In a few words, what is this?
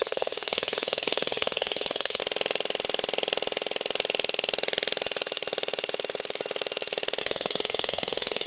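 jackhammer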